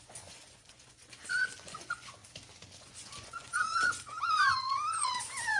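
Young Norwegian Buhund puppies, about four and a half weeks old, whimpering in high, wavering whines: a short whine about one and a half seconds in, then a run of overlapping whines and yelps from several pups from about the middle to the end.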